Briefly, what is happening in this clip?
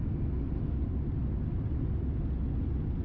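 Cabin noise aboard a Boeing 787-9 airliner: a steady low rumble of engines and airflow, even throughout.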